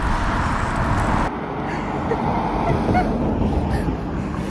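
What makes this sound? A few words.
traffic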